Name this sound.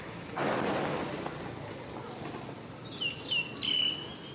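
chirps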